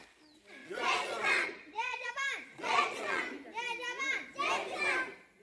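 A group of schoolchildren shouting slogans together in unison, in short loud rhythmic calls about one a second, fading out near the end.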